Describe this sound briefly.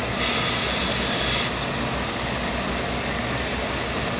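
Tailor's steam iron pressing a suit seam.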